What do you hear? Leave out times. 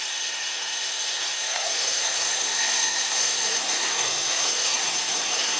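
Meitetsu 3300-series electric train moving out past the platform.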